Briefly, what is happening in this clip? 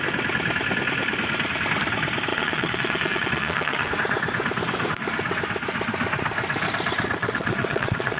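Fishing boat's engine running steadily with a fast, even pulsing beat.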